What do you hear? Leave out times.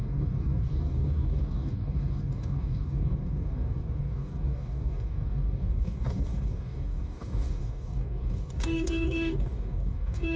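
Steady engine and road rumble heard from inside a Hyundai hatchback's cabin while driving.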